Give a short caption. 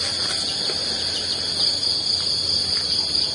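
Steady high-pitched chorus of insects, a continuous trilling that runs without a break.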